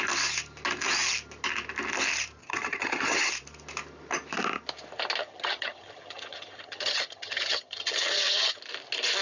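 Cordless impact tool spinning lug nuts off and on a small trailer wheel in short, repeated bursts, with sharp metal clinks of the nuts and socket.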